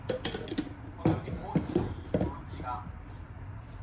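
AeroPress plastic brewing chamber being set onto a glass server full of ice: a run of clicks and knocks of plastic on glass, with the loudest knock about a second in.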